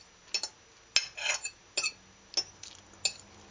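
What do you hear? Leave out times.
Metal fork clinking and scraping on a china plate while scooping up rice.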